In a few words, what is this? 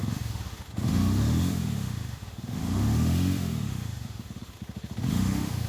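motorcycle engine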